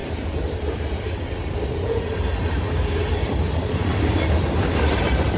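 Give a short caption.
Freight train cars rolling past at speed, a steady loud noise of steel wheels running on the rails.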